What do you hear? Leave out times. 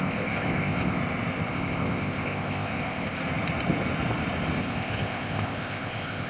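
Yanmar AW82V rice combine harvester running steadily as it cuts and threshes rice.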